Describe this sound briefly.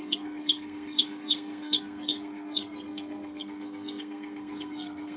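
Baby chicks peeping.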